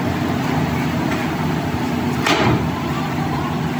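Sledgehammer striking a metal motor-frame casting twice, about a second and a half apart, each a sharp clang. A steady low hum runs underneath.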